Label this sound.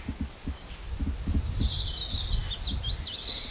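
bird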